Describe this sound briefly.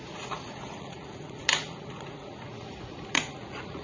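Packaging being handled: scattered light clicks and crinkles, a few sharper ones, over steady room noise.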